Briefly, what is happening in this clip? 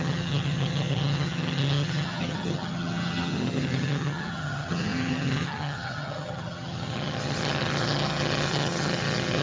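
Engine of a lifted mud-bogging truck running hard at high revs as it churns through a mud pit.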